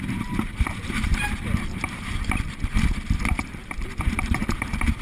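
Mountain bike riding down a rough, wet dirt trail: low tyre rumble and wind on the microphone, with sharp rattles and knocks from the bike jolting over bumps, loudest about a third and halfway through.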